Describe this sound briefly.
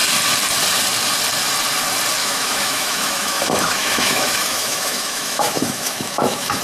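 White wine sizzling as it hits the hot rice and chicken in the pan.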